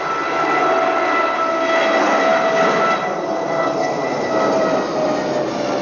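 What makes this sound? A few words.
airliner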